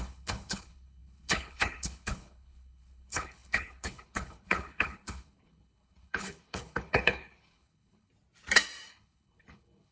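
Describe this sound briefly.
Kitchen knife chopping iceberg lettuce on a wooden chopping board: quick runs of chops with short pauses between.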